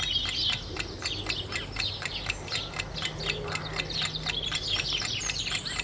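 Small songbirds chirping and singing in quick, high twittering phrases, with a fast, even clicking underneath.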